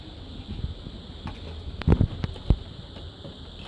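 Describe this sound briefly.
Handling noise from hands working on an opened LED TV panel: small scattered clicks and rustles.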